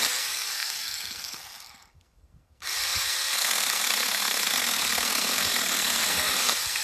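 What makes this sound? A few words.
chainsaw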